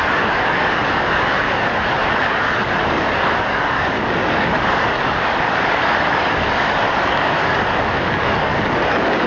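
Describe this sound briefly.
Freefall wind blasting across a hand-held camera's microphone during a tandem skydive.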